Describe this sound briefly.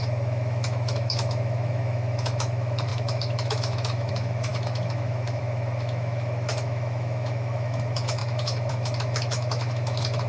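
Typing on a computer keyboard: scattered key clicks.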